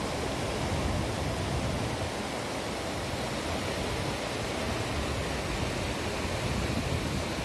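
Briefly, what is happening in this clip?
A rocky mountain stream rushing over stones: a steady, even noise.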